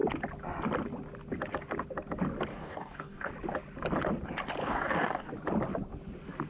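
Water lapping and sloshing against the hull of a floating jet ski, with many small clicks and knocks of fishing tackle being handled. A louder wash of water comes about four and a half seconds in.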